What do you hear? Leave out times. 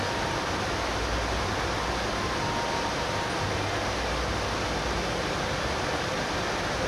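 Unisign Univers 4000 CNC machining centre running, a steady loud hiss with a low hum that swells and fades as its spindle head travels.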